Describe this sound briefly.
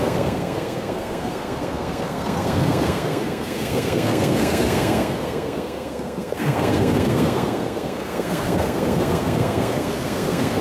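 Small waves lapping in over a shallow sandy beach, heard right at the waterline with water washing over the microphone.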